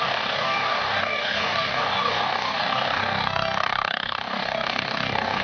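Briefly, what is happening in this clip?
MD 902 Explorer NOTAR police helicopter running, its twin turboshaft engines giving a steady high whine over the rotor noise, as it hovers low, settles onto the grass and keeps running on the ground with the rotor turning. The sound stays loud and even.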